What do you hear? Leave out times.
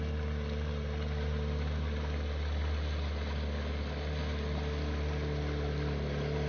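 Outboard motor of a small open motorboat running at speed as it passes.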